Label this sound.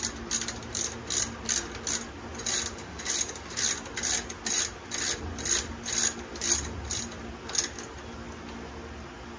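ratchet wrench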